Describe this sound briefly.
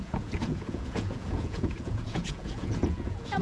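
Swan pedal boat under way: a continuous low churning rumble from the paddle wheel and water, with irregular wind buffeting on the microphone.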